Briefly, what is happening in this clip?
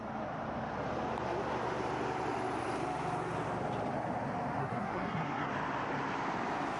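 Boeing 737 Classic's CFM56 jet engines running at high power as the airliner rolls along the runway.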